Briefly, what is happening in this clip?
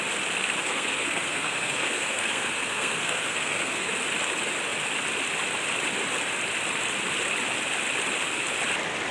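A shallow stream running over rocks and gravel: a steady rushing of water.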